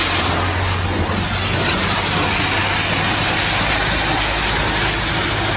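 Steady street noise with a vehicle engine running: a constant low hum under an even hiss.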